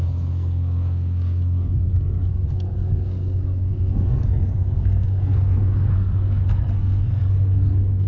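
An engine running steadily with an even low hum.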